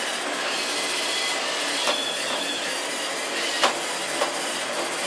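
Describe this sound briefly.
iRobot Roomba 620 robot vacuum running on carpet: a steady whirring rush of its vacuum motor and brushes with a high whine. A few sharp knocks come now and then as it works along furniture.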